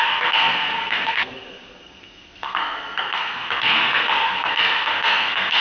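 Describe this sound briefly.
Table tennis rally.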